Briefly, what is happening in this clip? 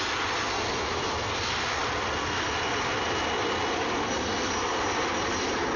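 Jet engines of a Boeing 737-500 running on the runway, steady and loud.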